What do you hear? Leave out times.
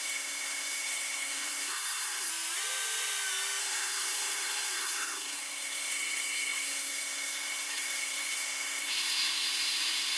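Mobile crane running with a steady mechanical whine.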